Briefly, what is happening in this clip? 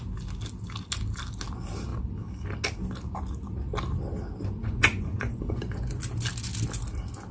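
Close-miked chewing and biting of crispy pata, deep-fried pork knuckle, with many sharp crunches and wet mouth clicks.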